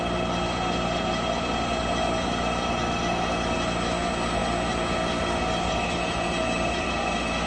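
Summit SC30-9X80M CNC lathe spindle turning its 26-inch four-jaw chuck at a steady speed, with no cutting. It gives a steady mechanical hum with several even whining tones from the spindle drive.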